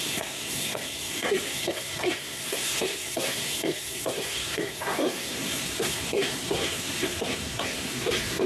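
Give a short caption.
Onions, tomatoes and green chillies sizzling in hot coconut oil in an aluminium pot.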